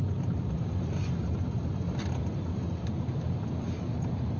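Steady low rumble of a car driving on the road, engine and tyre noise heard from inside the cabin, with a few faint clicks.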